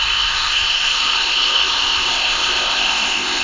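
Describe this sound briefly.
Breville Oracle espresso machine: the automatic steam wand hisses steadily as it textures milk in the jug.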